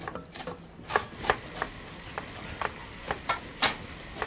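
Kitchen clatter: sharp, irregular knocks and clicks of utensils at work, one or two a second, starting about a second in.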